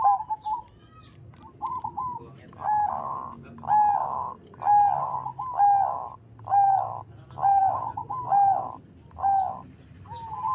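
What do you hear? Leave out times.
Zebra dove (perkutut) singing.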